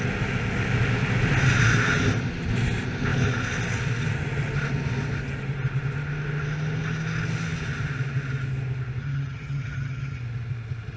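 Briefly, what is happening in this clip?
Polaris 800 two-stroke snowmobile engine running at speed.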